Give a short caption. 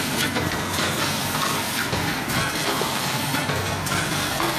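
HT960 automatic pleated wrapping machine for round soaps running: a dense, continuous clatter of rapid mechanical clicks and knocks.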